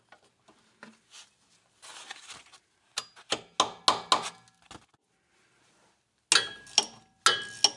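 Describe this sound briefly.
Hand ratchet with a triple-square bit on an extension clicking in several quick runs as the CV joint flange bolts are turned, with scattered single clinks of metal tools.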